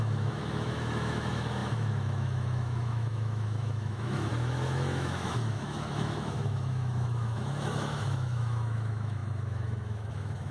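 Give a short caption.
ATV engine running on the move over a dirt trail, heard from on board.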